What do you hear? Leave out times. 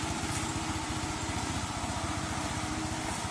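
Engine of a two-wheel hand tractor converted into a brush mower, running steadily as it cuts through undergrowth.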